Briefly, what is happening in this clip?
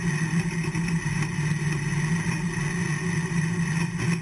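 A NASCAR racer's V8 engine heard from inside the cockpit, running with a loud, steady drone at nearly constant revs.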